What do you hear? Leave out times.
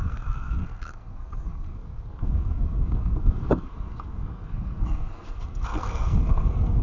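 Wind buffeting the microphone.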